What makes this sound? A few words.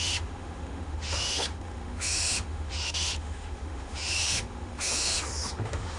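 owlet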